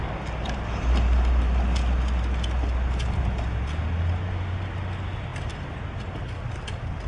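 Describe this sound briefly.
Hard plastic wheels of a foot-powered ride-on toy car rolling and scraping over a concrete driveway, a steady gritty rumble with many small clicks and knocks.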